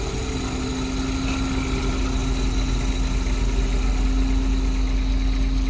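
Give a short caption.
CASE tandem drum roller's diesel engine running steadily as the roller compacts soil.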